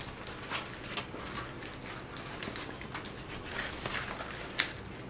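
Rustling and small clicks of over-ear headphones and a cloth hat being handled as the headphones are put on, with one sharper click about four seconds in.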